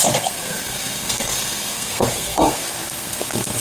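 Metal butterfly knives being set down on a wooden tabletop: a brief rustle at the start, then two sharp knocks about half a second apart.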